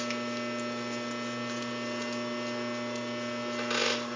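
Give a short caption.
Steady electrical hum, with light handling sounds on top.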